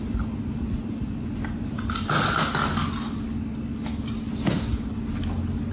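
A sharp clatter of hard objects about two seconds in, ringing briefly, then a single click a little before five seconds and scattered light ticks, over a steady low hum.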